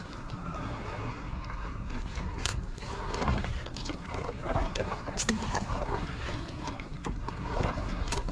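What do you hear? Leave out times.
Water lapping and splashing around a Field & Stream Eagle Talon 12 kayak, with irregular small splashes and knocks and a steady low wind rumble on the microphone.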